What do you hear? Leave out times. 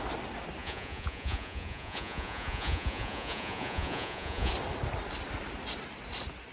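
Gentle sea surf washing on a pebbly shore, with wind rumbling in gusts on the microphone and scattered sharp clicks.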